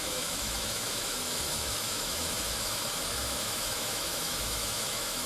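Steady hiss of a gas torch's blue flame playing on the hot end of a small machined Stirling cycle engine, with the engine running and its flywheel spinning.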